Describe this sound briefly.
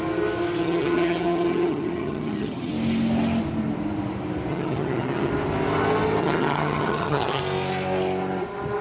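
Race car engines passing through a corner one after another, the engine note gliding up and down as each car goes by, with loudness swelling and easing several times over the steady din of other cars on the circuit.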